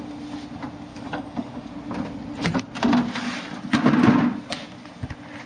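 Knocks and clunks of a refrigerator door being handled, with louder knocks about two and a half and four seconds in.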